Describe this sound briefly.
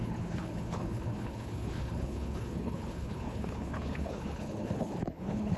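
Steady hum of running shop machinery.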